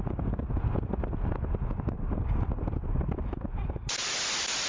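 Low road and engine rumble inside a moving car, cut off abruptly about four seconds in by a steady burst of TV-static hiss.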